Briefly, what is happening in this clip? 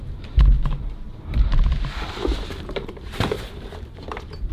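Irregular thumps, scuffs and rustling as someone moves on a debris-covered wooden staircase, with the handheld camera being jostled.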